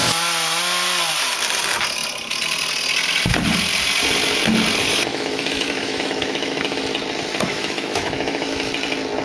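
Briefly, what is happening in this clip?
Chainsaw cutting wood up in a tree, its engine running throughout and revving up and falling back several times.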